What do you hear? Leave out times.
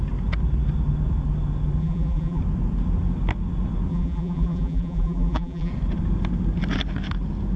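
Class 158 diesel multiple unit running at speed, heard from inside the carriage: a steady low rumble of engine and wheels on the rails, with a few sharp clicks and knocks scattered through it.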